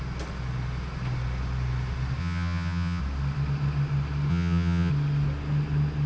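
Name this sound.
car engine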